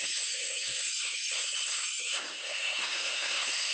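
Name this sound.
power tool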